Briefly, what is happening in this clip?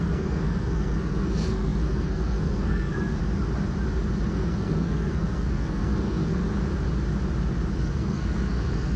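Steady running noise of a DDAR double-deck train heard from the driver's cab: a continuous low rumble.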